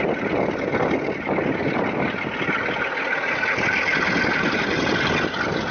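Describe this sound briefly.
Class 47 diesel locomotive hauling a train, heard from a coach window: its engine running under the steady clatter of wheels on the track.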